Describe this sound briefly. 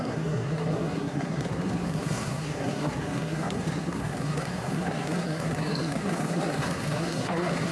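A car driving slowly, its engine humming steadily under tyre and road noise.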